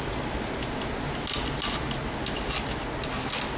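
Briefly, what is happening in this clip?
Small Phillips screwdriver turning out the heatsink mounting screws on a laptop motherboard: irregular light clicks and ticks from the screwdriver and screws, coming in small clusters.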